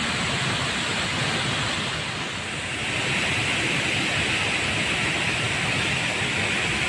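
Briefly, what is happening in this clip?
Large waterfall plunging into a rocky pool: a steady, dense rush of falling water.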